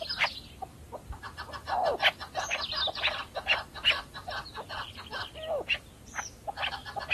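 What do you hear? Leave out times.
Chukar partridges calling.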